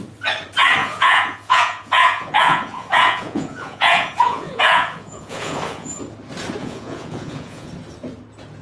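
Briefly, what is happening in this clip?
Young dogs yapping and barking in quick clusters of short, sharp barks while playing tug with rope toys, over a low steady hum.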